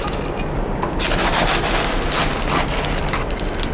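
Slotted plastic pot rubbing and scraping as it is pressed down into a glass jar, a few short rustling scrapes from about a second in.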